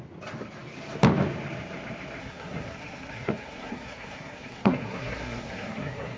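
Distant fireworks shells bursting: three booms, a loud one about a second in, a fainter one a little past three seconds and another loud one near five seconds, over a steady background hum.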